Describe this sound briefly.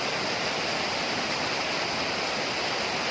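Fast mountain stream rushing over boulders in white-water rapids, a steady, unbroken roar of water.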